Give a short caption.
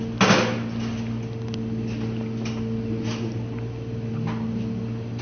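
Kitchen clatter: scattered knocks and clicks on a stainless-steel worktop over a steady low electrical hum.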